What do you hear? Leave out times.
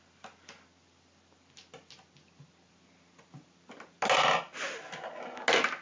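Small balls on a tabletop toy pool table batted about by a cat's paw: a string of sharp clacks as they hit each other and the cushions, with short rattling runs as balls drop into the pockets and roll down the ball return.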